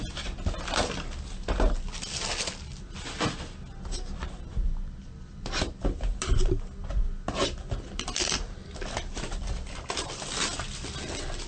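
Sealed trading-card boxes being unwrapped by hand: shrink-wrap cellophane tearing and crinkling, with cardboard boxes and flaps rubbed and knocked. One loud, sharp tear about two-thirds of the way through.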